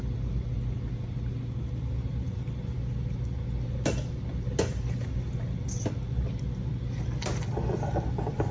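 Steady low mechanical hum in the room, with a few short light clicks and taps, more of them near the end.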